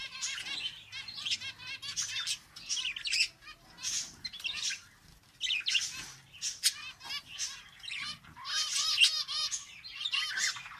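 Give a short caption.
Mixed calls of budgerigars and zebra finches: a busy, continuous stream of chirps, squawks and wavering warbling chatter, broken by brief pauses.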